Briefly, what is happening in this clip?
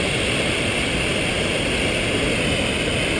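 Steady rushing noise of falling water from mountain waterfalls, with wind buffeting the microphone.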